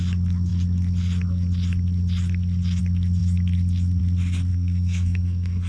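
A cat licking and nibbling a person's finger, giving short rasping ticks a few times a second, over a steady low hum.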